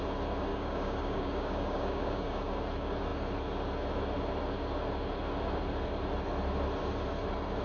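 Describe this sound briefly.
Cummins L9 diesel engine of a 2021 Gillig Low Floor transit bus running steadily, an even hum with no rise or fall in engine speed.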